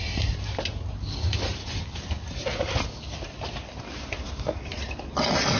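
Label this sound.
plant rustling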